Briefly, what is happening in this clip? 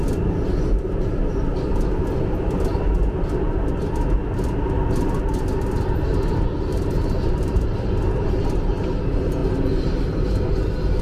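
MRT-3 light-rail train running, a steady loud rumble of wheels and running gear on the rails, with scattered light clicks.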